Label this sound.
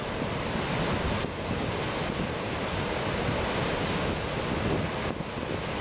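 dam spillway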